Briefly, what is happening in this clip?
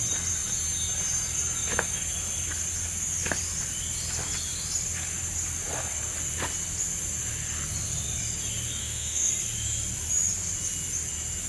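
Steady high drone of insects, with short, thin, high chirps scattered through it from blue-crowned hanging parrots calling on and off.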